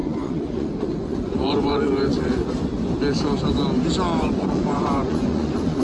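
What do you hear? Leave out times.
Kalka–Shimla narrow-gauge toy train running, a steady rumble and rattle heard from beside an open coach window, with people's voices talking over it now and then.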